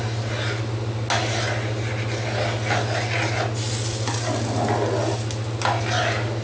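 A metal spoon stirring a thin ragi flour and jaggery batter in a pan, scraping and swishing through it, with a sharp clink against the pan about a second in.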